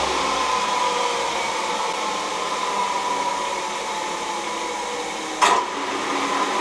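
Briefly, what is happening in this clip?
TS-20B aircraft turbostarter's turbine spinning down: a whine falling steadily in pitch over a rush of air.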